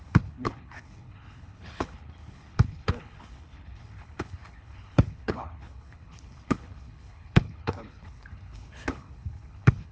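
A leather football repeatedly volleyed from the hands and caught in a goalkeeper's gloves: sharp thuds, mostly in close pairs a fraction of a second apart, one pair about every two and a half seconds, with single thuds between them as the ball comes back.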